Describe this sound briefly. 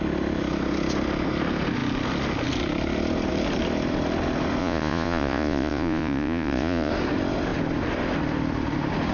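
Dual-sport dirt bike engine running continuously under way, its note rising and falling with the throttle.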